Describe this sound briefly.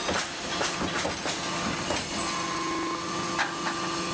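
Automatic hydraulic interlocking brick machine and its conveyors running: a steady hiss.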